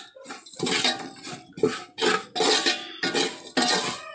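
Metal spoon scraping and clinking against an aluminium pot in repeated irregular strokes, stirring mushrooms coated in dry spice powders.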